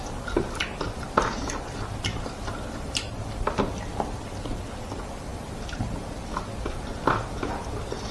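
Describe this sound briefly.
Close-up chewing and mouth smacking while eating grilled smoked pork and rice by hand.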